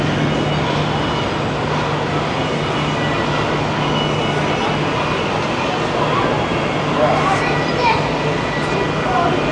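Outdoor street ambience: a steady wash of traffic noise with a low hum, and passers-by talking faintly in the second half.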